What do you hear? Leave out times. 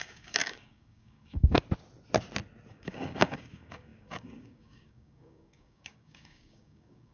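Handling noise as a phone is moved about and set down on the floor: a string of knocks and taps.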